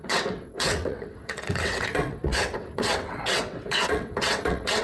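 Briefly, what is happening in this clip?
Hand socket ratchet on an extension driving a bolt into a wheel-well panel.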